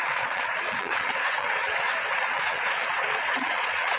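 Water running in a small ditch, a steady rushing hiss with no change in level.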